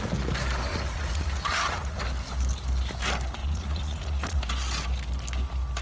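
Paddles splashing and crunching through thin ice as an inflatable rescue boat is paddled out, over a steady low rumble. The loudest moment is a short rush of noise about one and a half seconds in.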